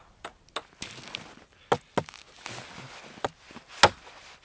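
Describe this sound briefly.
Axe chopping a notch into a felled conifer log.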